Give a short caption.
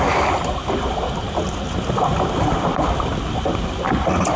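Wind and water sloshing around a small fishing boat's hull, with a few sharp knocks on the boat.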